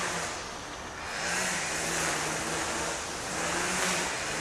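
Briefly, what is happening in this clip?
Vehicle noise.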